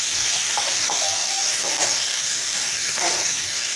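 Pieces of fish sizzling steadily in hot oil in a pan, with a few light taps and scrapes of a spatula as they are stirred and turned.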